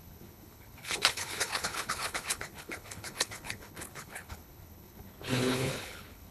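A small coconut-shell fire being fanned by hand, a rapid run of whooshing strokes several a second for about three and a half seconds, then one strong breath blown onto the glowing embers to coax them into flame.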